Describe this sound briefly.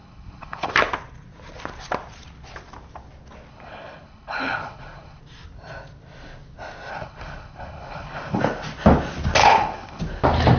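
Paper pages of a notebook being turned and handled, with soft rustles and light clicks.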